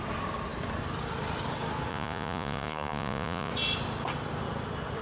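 Plastic interior trim cover being worked loose from a car's centre console, with a sharp click about two and a half seconds in and a lighter click a little later, over a steady background hum.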